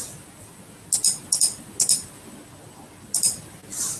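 Clicking at a computer: four quick pairs of short, sharp clicks, the first about a second in and the last near the end, over a quiet room.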